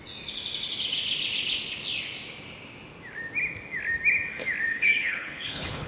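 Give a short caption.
Birdsong.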